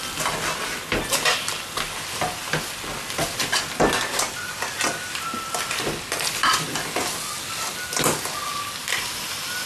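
A metal spoon stirring crab pieces in their shells through thick masala in a metal pan: irregular clicks and knocks of spoon on shell and pan, over a faint sizzle of frying. The loudest knocks come about four and eight seconds in.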